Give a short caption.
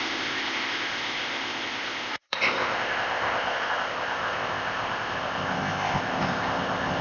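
Diesel multiple-unit trains at a station platform.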